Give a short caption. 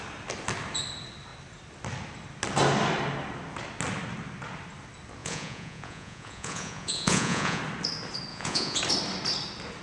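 Basketball bouncing on a hardwood gym floor: irregular sharp thuds that echo around the hall.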